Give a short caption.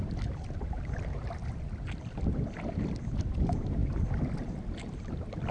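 Wind rumbling on the microphone of a camera mounted on a paddled kayak, rising and falling in gusts, with small water splashes from the paddle strokes.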